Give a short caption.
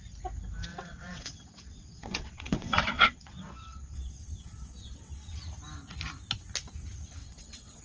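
Chickens clucking in the background.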